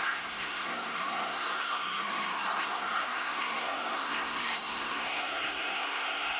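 Cordless table saw running and ripping a narrow strip of timber lengthwise. The motor's whine drops in pitch under load through the middle of the cut and climbs back near the end.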